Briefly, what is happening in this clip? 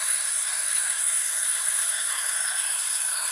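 Gas turbine engine of a large radio-controlled Bell 412 scale model helicopter running in flight, a steady high whine over an even rushing noise from the engine and rotors.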